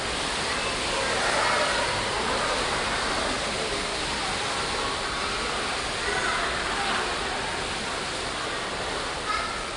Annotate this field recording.
soundmap: refrath/ nrw, refrath, mediterana hallenbad, letzte badgeräusche vor dem umbau der alten hallenanlage im juli 2008, project: social ambiences/ listen to the people - in & outdoor nearfield recordings